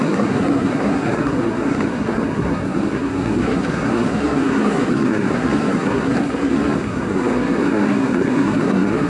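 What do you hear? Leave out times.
KTM 1290 Adventure's V-twin engine running under way, with wind and road noise.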